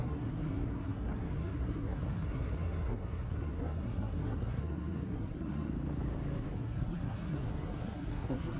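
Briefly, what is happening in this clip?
Bajaj Pulsar 150's single-cylinder engine running steadily on the move, with heavy wind noise on the microphone.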